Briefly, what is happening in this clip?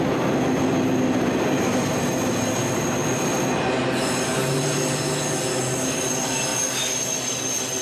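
Freight train of autorack cars rolling past close by: a steady rumble and rattle of wheels on rail.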